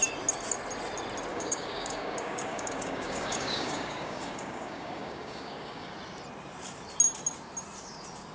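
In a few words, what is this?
bird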